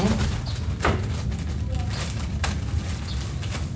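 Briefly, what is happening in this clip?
Scissors snipping into a plastic mailing bag and the plastic crinkling as a parcel is cut open, heard as a few separate sharp clicks and crackles.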